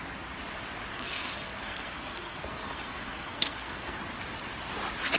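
A small mountain stream running steadily, with a brief hiss about one and a half seconds in and a single sharp click about three and a half seconds in.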